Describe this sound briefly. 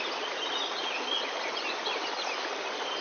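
Shallow stream rippling over rocks in a steady rush of water, with birds singing in spells of quick chirps that come and go several times over the water noise.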